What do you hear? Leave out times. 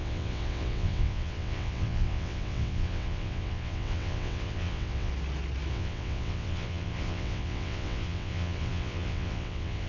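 Heavy rain hitting the windshield and roof of a 2006 Ford Freestar minivan, heard from inside the moving cabin over a steady low rumble of tyres and engine.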